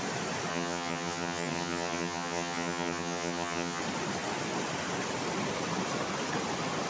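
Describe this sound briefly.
Dirty backwash water from a rapid sand filter pouring steadily over the wash-trough edges and splashing into the wash-water channel below: the filter bed is being cleaned by backwashing.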